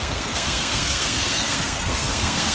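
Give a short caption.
Steady hiss of rain falling, mixed with the swish and rumble of cars driving on a wet road.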